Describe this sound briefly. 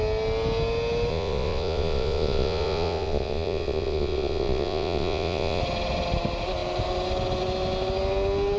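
Honda CBR250RR racing motorcycle's high-revving 250 cc inline-four engine, heard onboard at speed with wind rush. The engine note climbs under acceleration and falls away when slowing for corners, several times over.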